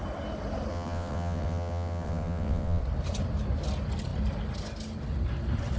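Trolleybus passing close and pulling away: a steady low rumble of tyres and electric drive with a faint hum, and a few sharp clicks about three to five seconds in.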